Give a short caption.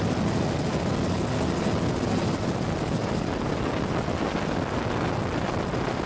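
Bell 206 JetRanger helicopter in flight, heard from inside its doors-off cabin: the single turbine engine and rotors make a steady, unbroken drone with a constant whine, mixed with rushing air.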